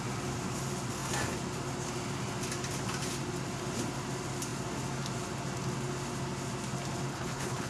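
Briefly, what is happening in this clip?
Steady low mechanical hum, with a few faint, brief scrapes as a resin-wet brush is worked through a fiberglass gas tank half.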